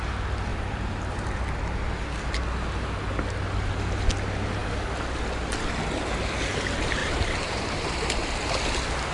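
Steady wash of small waves against the rocks of a granite jetty, with wind rumbling on the microphone. A few light clicks stand out, about two, four and five and a half seconds in.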